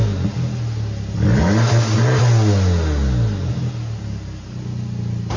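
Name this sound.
car engine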